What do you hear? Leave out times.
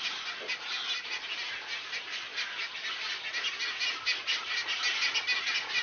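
Raucous rookery of nesting waterbirds such as great egrets and roseate spoonbills: a dense din of many birds calling at once, rapid chattering and clicking calls.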